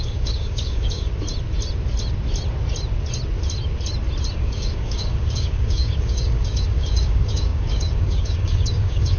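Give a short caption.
American robin nestlings begging.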